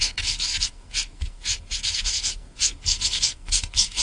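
Marker pen writing: about ten short, scratchy strokes in quick succession, some brief and some drawn out, with short gaps between them.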